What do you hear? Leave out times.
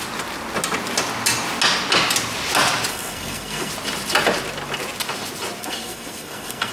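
Irregular metallic clicks and knocks of a ratchet and socket undoing the M6 bolts that hold a plastic air intake duct.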